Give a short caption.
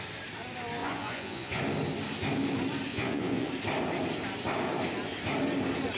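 Outdoor background of several people talking indistinctly over a steady noise.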